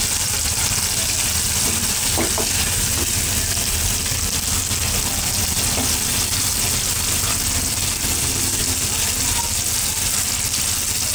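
Ground turmeric spice paste sizzling steadily in hot oil in a pan while it is stirred, with a few light scrapes of the spatula against the pan. The paste is being cooked right through before it goes into the soto ayam broth.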